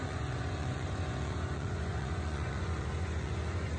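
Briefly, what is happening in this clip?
Small petrol engine of a backpack brush cutter running steadily at an even speed.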